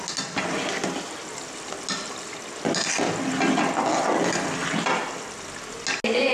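Rice boiling in a foaming aluminium pot as a ladle stirs it, knocking and scraping against the pot's sides several times over a steady bubbling hiss. The rice is being parboiled for dum biryani.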